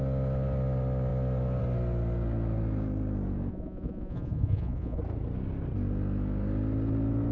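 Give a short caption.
Suzuki King Quad 300 ATV's single-cylinder four-stroke engine running under way, its pitch rising and falling with the throttle.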